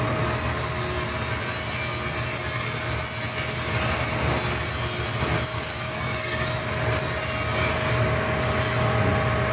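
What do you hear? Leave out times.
Radial arm drill running with a steady hum.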